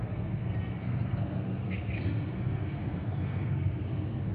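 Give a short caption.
A steady low rumble with a few short, high chirps.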